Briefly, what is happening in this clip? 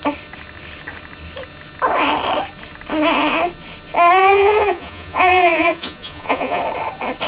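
A baby fussing.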